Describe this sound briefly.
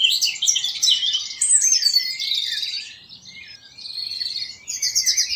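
Songbirds chirping and warbling, a dense chorus of many overlapping high calls with a couple of brief lulls.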